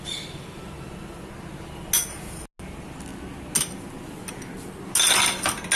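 Light clinks of a glass bowl and a steel mixer-grinder jar as red chilli powder is added: a few single taps, then a quicker, louder cluster of clinks and scrapes near the end.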